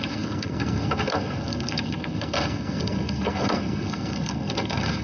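Wet gill net being hauled by hand into a wooden boat, with water dripping and pattering off the mesh. Two brief, sharper splashes or knocks come about one and three and a half seconds in.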